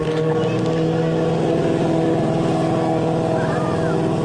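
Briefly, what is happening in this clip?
Stunt motorcycle engine held at steady revs.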